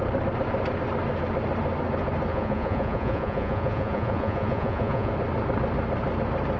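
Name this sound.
aircraft engine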